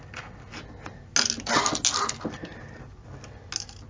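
Small metal nuts with captive shake-proof washers clicking and rattling as they are handled and dropped into a plastic parts tray: a cluster of clinks about one and a half seconds in, then a few sharp clicks near the end.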